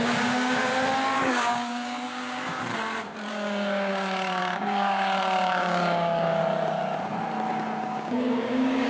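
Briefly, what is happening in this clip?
Racing cars at full throttle, one after another, the first a white Lamborghini. Each engine note climbs steadily in pitch and drops sharply at every upshift, many times over.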